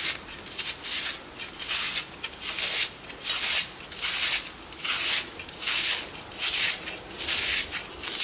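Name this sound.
onion slicing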